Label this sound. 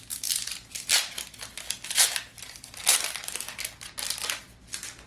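booster pack wrapper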